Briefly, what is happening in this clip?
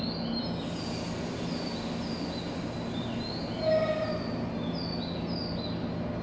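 Small birds chirping repeatedly over the steady low hum of a stationary electric train.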